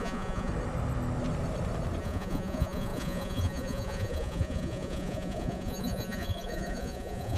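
A steady low rumble, with faint ticks and high tones scattered above it.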